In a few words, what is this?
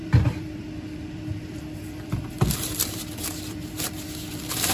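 wiping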